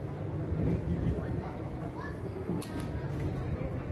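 Background chatter of voices around a dining table, with two sharp clicks, one at the start and one near three seconds in.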